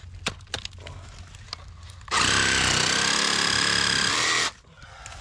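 Cordless power saw cutting into a buried water line: a loud, steady motor whine for a little over two seconds, starting and stopping abruptly. A few light knocks and scrapes come before it.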